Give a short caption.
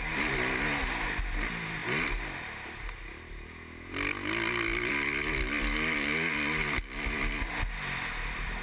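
KTM motocross bike engine at racing pace, revving up hard and shifting through the gears.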